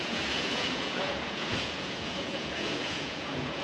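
Steady rushing street noise, with faint voices underneath.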